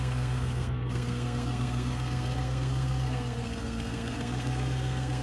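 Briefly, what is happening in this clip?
The LMC 3700 snowcat's Detroit Diesel engine running steadily at idle.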